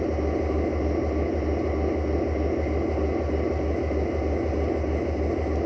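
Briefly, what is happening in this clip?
Siemens Desiro (VT642) diesel multiple unit idling: a steady diesel engine sound with a fast, even low throb that holds unchanged throughout.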